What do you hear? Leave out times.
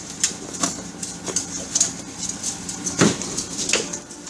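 A skunk scrambling on the plastic shelves and drawers of an open refrigerator: scattered light taps and clicks.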